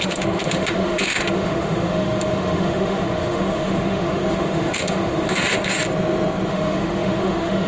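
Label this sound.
toy bricks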